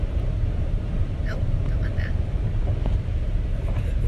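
Steady low road and engine rumble inside a moving car's cabin, with a couple of faint voice sounds about a second and a half and two seconds in.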